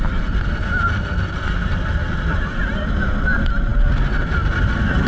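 Bolliger & Mabillard hyper coaster train running fast along its steel track, a steady loud rumble mixed with wind buffeting the on-board microphone.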